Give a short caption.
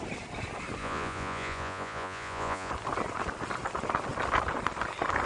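A tour boat's motor running steadily under way, with wind buffeting the microphone in uneven gusts.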